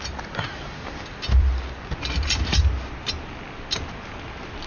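Metal clinking and knocking from a steel hook-topped hanger pole being handled: a handful of thin clinks bunched about two to three seconds in, with a couple of low thuds among them.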